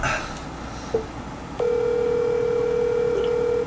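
Telephone ringback tone heard over a phone's speaker: one steady tone lasting about two seconds, the outgoing call ringing while it waits to be answered. A brief short tone comes about a second in, before it.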